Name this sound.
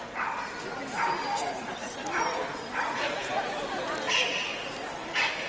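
dog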